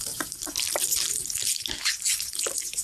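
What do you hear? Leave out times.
Carbonated soda poured from a can over ice into a glass.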